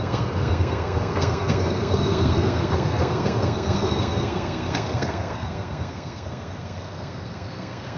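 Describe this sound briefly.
Basel street trams running past on city track: a steady low rumble of steel wheels with repeated clatter over the rails.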